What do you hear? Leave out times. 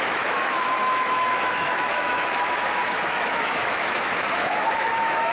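Audience applauding steadily, with long held cheers sounding over the clapping.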